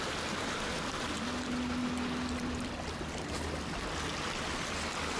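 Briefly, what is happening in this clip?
Shallow sea water washing steadily over rocks along the foot of a concrete jetty.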